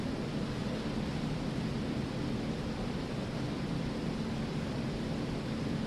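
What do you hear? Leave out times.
Steady low rumbling background noise with a faint constant hum.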